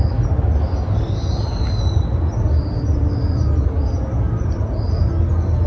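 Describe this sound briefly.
Outdoor ambience: repeated short, high chirping calls over a steady low rumble on the microphone.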